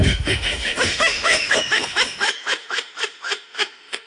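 Laughter: a quick string of short laughs, about four a second, that thins out and fades over the second half.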